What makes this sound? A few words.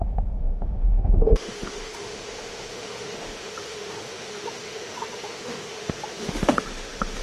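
stream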